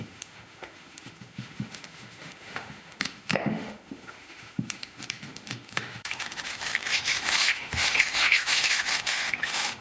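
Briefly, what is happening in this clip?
Stiff bristle brush scrubbing turnips in a basin of water.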